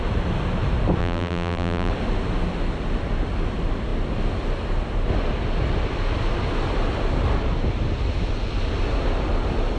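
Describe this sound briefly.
Steady wind rushing over the microphone, with the wash of the sea beneath, heard from the deck of a moving ferry.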